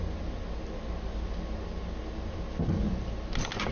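A few quick small clicks of a little metal charm loop and chain being handled and pried at, near the end, after a short low thump about three seconds in, over a steady low hum.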